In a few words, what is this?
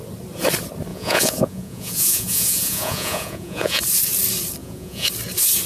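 paper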